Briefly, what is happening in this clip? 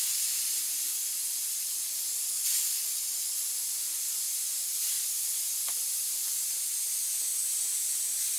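Aluminium stovetop moka pot brewing on an electric hob: a steady hiss of steam with scattered pops and crackles as coffee is forced up the spout.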